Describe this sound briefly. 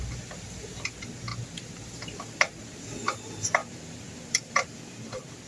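Screwdriver working the screws of a brush cutter's carburetor as it is taken apart to clear a clog: irregular small metallic clicks and ticks.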